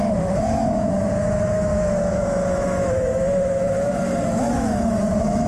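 FPV quadcopter's brushless motors whining steadily in flight. The pitch settles down from a brief throttle punch at the start and lifts slightly about five seconds in.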